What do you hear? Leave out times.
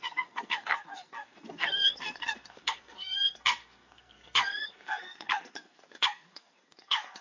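Eurasian coots calling.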